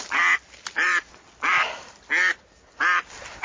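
Live decoy hen duck quacking loudly in a steady series of about six quacks, roughly three every two seconds: the hen calling to draw in a drake.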